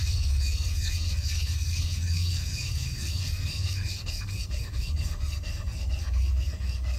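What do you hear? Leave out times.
Metal vise jaw rubbed back and forth by hand on an abrasive sheet on a flat board: a steady, rhythmic scraping of metal on grit as the jaw face is lapped flat.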